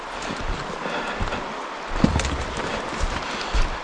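Footsteps walking down a dirt trail: irregular soft thuds and scuffs over a faint steady hiss.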